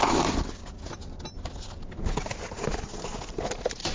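Brown plastic packing tape ripped off a cardboard box in a short burst at the start, followed by faint, scattered clicks and rustles of handling.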